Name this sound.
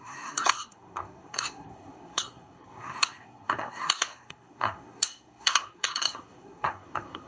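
spoon and bowl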